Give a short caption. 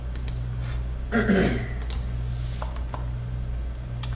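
Steady low hum of a running desktop computer and hard-drive test rig, with a few scattered mouse and keyboard clicks.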